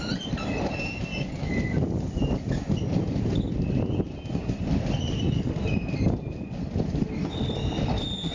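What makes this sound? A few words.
train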